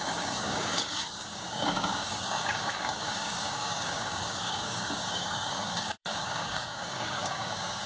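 A puri deep-frying in hot oil in a kadhai, a steady crackling sizzle as it puffs up and browns, cutting out for an instant about two-thirds of the way through.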